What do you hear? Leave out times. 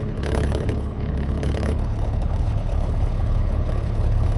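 Air-source heat pump outdoor unit running with a steady low hum.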